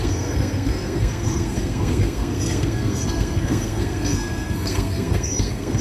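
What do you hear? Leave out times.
WDP4D diesel-electric locomotive's two-stroke V16 engine running as it pulls away.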